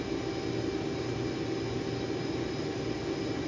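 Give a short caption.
Steady mechanical drone of running machinery, a low hum with several constant whining tones over it, unchanging throughout.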